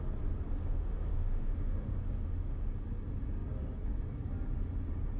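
Jeep driving along at low speed: a steady low rumble of engine and tyres, picked up by a camera mounted on its hood.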